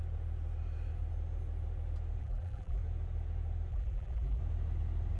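Semi truck's diesel engine running at a raised, steady idle during a parked DPF regeneration, a deep even rumble heard from inside the cab.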